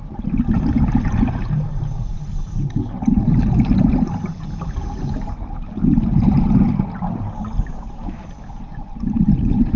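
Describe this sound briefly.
Scuba diver breathing underwater through a regulator.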